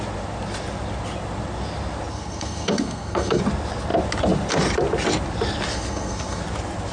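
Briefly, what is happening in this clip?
Hard knocks and clatter of a 2012 Chevy Cruze's radiator cooling fan and shroud assembly being handled and worked down into the engine bay.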